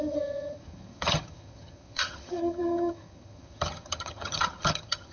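Small toys and a paper gift bag being handled: a series of sharp clicks and crackles, the loudest about two seconds in and near the end. A child hums two short steady notes, one near the start and one around the middle.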